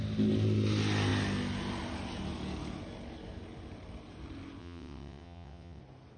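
A motor vehicle passing close by on the street: its engine comes up quickly, is loudest about half a second in, then fades away steadily as it drives off.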